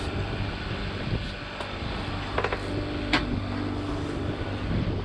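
Fishing boat's motor running steadily, with wind on the microphone and a few sharp clicks about halfway through and near the end.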